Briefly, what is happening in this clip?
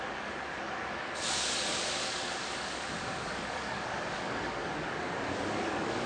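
Moscow Metro Ezh3 / Em-508T train pulling away.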